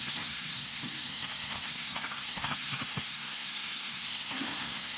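Steady hiss of room tone and recording noise, with a cluster of faint ticks and knocks about two to three seconds in.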